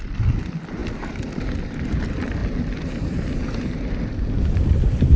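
Wind rushing over an action camera's microphone as a mountain bike speeds down a gravel trail, with the tyres rumbling over the loose surface; the rush grows louder toward the end as speed builds.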